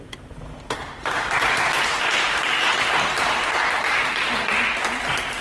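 Audience applauding, starting about half a second in with a few scattered claps and then a steady round of clapping.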